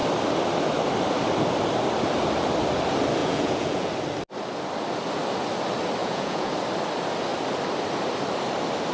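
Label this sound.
waterfall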